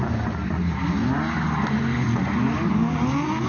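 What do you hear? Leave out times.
A drift car's engine revving up and down over and over while its rear tyres spin and squeal.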